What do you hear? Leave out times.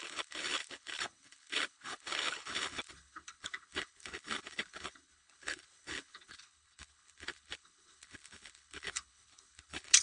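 Machined steel parts of a lathe tailstock camlock clamp clicking and knocking against each other and the tailstock casting as they are fitted by hand: scattered single clicks.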